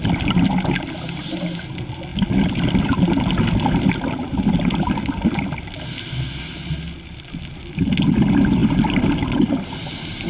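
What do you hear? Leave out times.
Scuba diver breathing through a regulator underwater.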